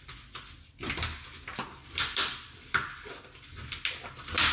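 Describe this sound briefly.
Hands kneading raw minced pork with spices in a plastic tub.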